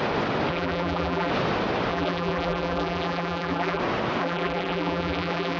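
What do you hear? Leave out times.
Ocean surf breaking on the shore, heard as a steady, even rushing noise with no clear rise and fall of separate waves.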